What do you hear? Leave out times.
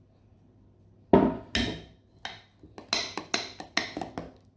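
Metal spoon clinking and scraping against a glass mixing jug and a bowl as muffin batter is stirred and scraped together by hand.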